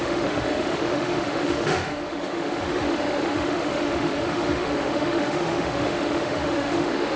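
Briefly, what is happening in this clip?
TIG welding arc buzzing and hissing steadily as a turndown tip is welded onto an exhaust pipe.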